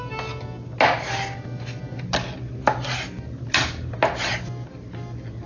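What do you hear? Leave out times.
Chef's knife cutting mackerel fillets into chunks on a plastic cutting board.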